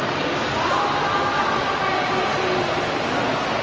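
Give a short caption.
Steady background noise of an indoor swimming-pool hall, with faint distant voices in it.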